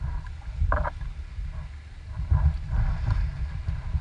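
Small waves lapping and slapping against a kayak's hull as it moves through light chop, heard as a low irregular thumping rumble with brief splashes about a second in and again near three seconds.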